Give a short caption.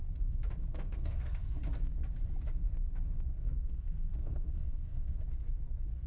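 Car cabin while driving slowly in rain: a steady low rumble of the car moving, with scattered light taps of raindrops on the glass and body.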